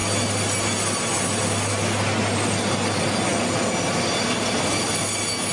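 Sawmill machinery running: a steady mechanical din from the band-saw headrig and log carriage, with a low hum underneath.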